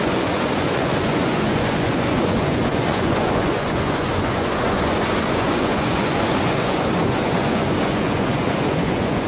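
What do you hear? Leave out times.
Heavy wind rushing over the camera microphone during a fast speedflying descent.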